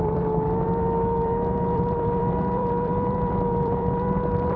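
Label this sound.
boat engine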